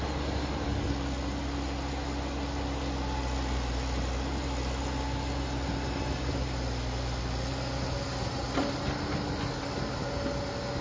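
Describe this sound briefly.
Diesel engine of heavy construction machinery running steadily: a low hum with a steady higher tone over it, and a couple of faint knocks.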